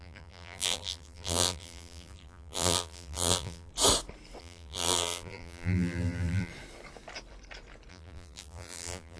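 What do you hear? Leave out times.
Close-up eating sounds of spaghetti with meatballs: noodles slurped and chewed in a string of short, sharp wet smacks.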